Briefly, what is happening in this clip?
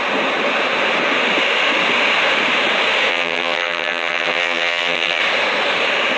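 Airbus A320-211's two CFM56-5A1 turbofan engines at takeoff thrust as the airliner rolls, lifts off and climbs away.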